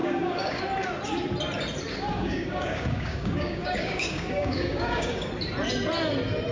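Basketball being dribbled on a hardwood gym floor, sharp bounces repeating, with players' and spectators' voices in a large echoing hall.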